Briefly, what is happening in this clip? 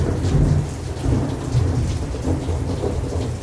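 Thunderstorm: steady rain hiss.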